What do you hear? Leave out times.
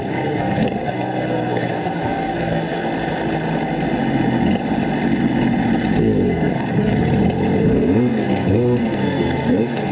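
Motorcycle engine running hard at speed.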